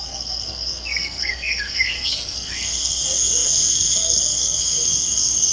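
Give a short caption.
Insects, cricket-like, trilling in a steady, rapidly pulsing high chorus, with scattered short bird chirps.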